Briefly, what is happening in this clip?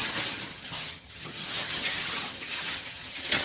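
Rustling and handling noise from a PC case and its packaging, with many scattered clicks and knocks.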